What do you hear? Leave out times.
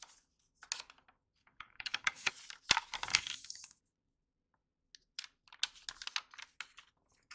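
Origami paper being handled, folded and creased by hand: short scattered rustles and crinkles.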